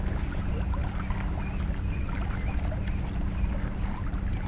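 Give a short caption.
Steady low rumble of wind and lapping shallow seawater at the shoreline, with faint scattered ticks.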